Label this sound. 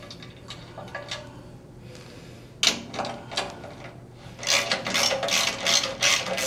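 ratchet wrench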